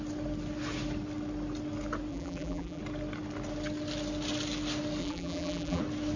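A steady low electrical or machine hum, with scattered light clicks and taps over it.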